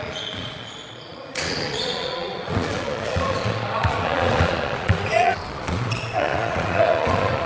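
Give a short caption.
Basketballs bouncing on a gym floor during a pickup game, with players' indistinct voices echoing in the large hall.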